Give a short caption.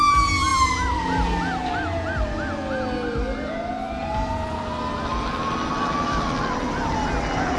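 Emergency vehicle sirens.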